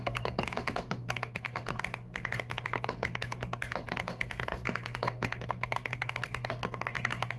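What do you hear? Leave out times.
Feker IK75 V3 gasket-mount mechanical keyboard being typed on: lubed Akko Jelly Black linear switches in a polycarbonate plate.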